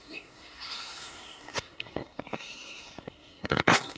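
A farm animal calls twice with a pitched, bleat-like cry, once about a second in and again near three seconds. A few sharp clicks fall between the calls, and a loud burst of noise comes just before the end.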